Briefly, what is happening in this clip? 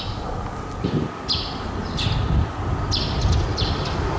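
A small bird chirping repeatedly.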